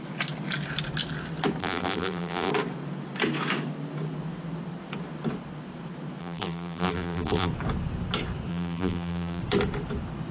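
Light, irregular clicks and crinkling as a plastic packet of spray-paint tips is opened and the small plastic fat caps are set down on the table one at a time.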